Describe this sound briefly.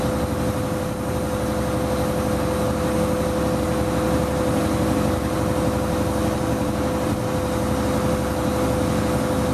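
Class 122 'Bubble car' diesel railcar running along the line under steady power: an even engine drone with one clear, held note over it and no change in speed.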